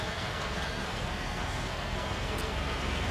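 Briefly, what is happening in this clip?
ALCo DL500S diesel locomotive running steadily as it hauls a freight train of hopper wagons, a low engine drone throughout.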